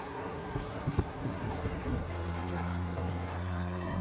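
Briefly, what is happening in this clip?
Boat engine running with a steady low hum.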